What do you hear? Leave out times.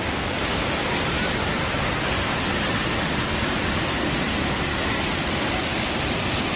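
Waterfall pouring over sandstone ledges into a pool below, heard from right at its edge: a loud, steady rush of falling water.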